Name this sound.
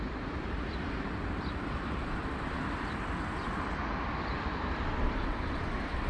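jet engine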